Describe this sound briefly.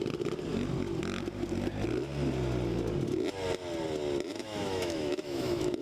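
A KTM 125 SX two-stroke single-cylinder dirt bike engine under the rider's throttle, its revs rising and falling over and over in quick blips while riding slowly over rough ground.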